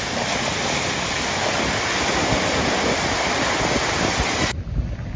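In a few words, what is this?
ocean surf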